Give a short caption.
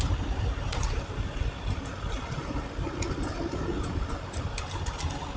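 Scattered sharp clicks of a computer mouse and keyboard keys over a steady low rumble of background noise.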